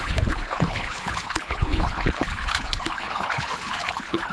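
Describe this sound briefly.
Kayak paddle strokes in calm water: irregular splashes and drips as the blades dip and lift.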